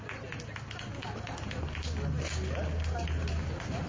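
Scattered applause: a small crowd clapping, the individual claps sharp and irregular, a few a second.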